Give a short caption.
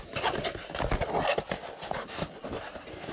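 Packaging rustling and crinkling with irregular clicks and knocks, as a compressor air filter from a startup kit is handled.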